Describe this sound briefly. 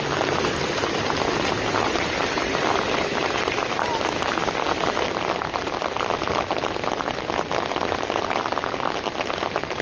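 Heavy rain pouring down, a dense steady patter of drops.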